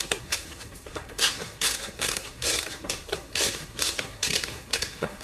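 LTT Stubby ratcheting screwdriver driving a screw into plywood, its ratchet giving faint, repeated clicks in short runs, roughly two or three a second, as the handle is turned back and forth.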